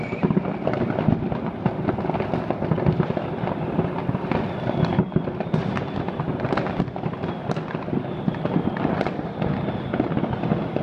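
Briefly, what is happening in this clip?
Many fireworks and firecrackers going off at once, a dense run of bangs and crackles.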